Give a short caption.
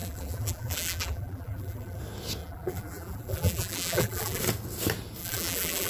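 Shredded-paper packing rustling and crinkling in a cardboard box as hands dig through it.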